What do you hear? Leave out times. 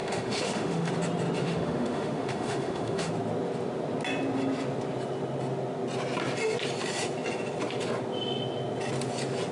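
Scattered light clinks and taps of glass plates and a steel tray being handled, about half a dozen.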